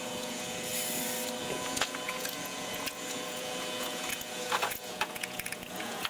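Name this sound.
cordless drill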